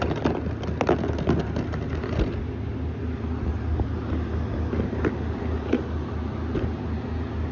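Paper and cardboard of a DVD box set being handled: scattered light rustles and taps, the sharpest about a second in, over a steady low hum.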